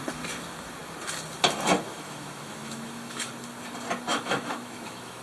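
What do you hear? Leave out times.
Tin snips cutting the sheet-steel body panel of a vehicle's front guard to enlarge a hole.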